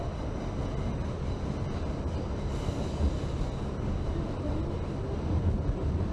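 New York City subway D train running along the rails with a steady rumble from wheels and running gear. A brighter, higher hiss rises for about a second and a half, starting about two and a half seconds in.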